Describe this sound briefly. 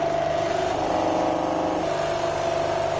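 Steady hum of a running workshop machine's electric motor.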